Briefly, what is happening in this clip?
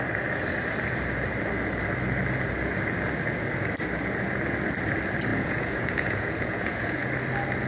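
Steady hiss of a dental suction tip drawing air in the mouth.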